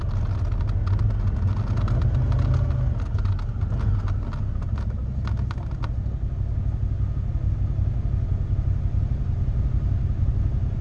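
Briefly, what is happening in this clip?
Engine of a red off-road vehicle running steadily while it is driven, with a constant low rumble.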